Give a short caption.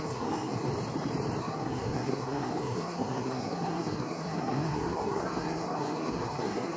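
Indian Railways express train, an electric locomotive with coaches, passing close by at speed.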